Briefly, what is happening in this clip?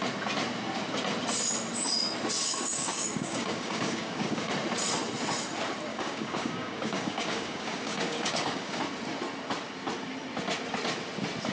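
Class 66 diesel locomotive passing close with a train of loaded coal hopper wagons.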